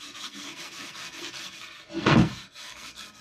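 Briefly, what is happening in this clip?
Soap-filled scouring sponge scrubbed back and forth over a wet enamelled oven tray: a steady rasping rub with short pauses and a few louder knocks.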